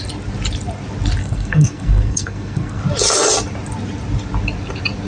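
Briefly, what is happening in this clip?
Close-up eating of palabok rice noodles: wet chewing and many short sharp mouth and fork clicks.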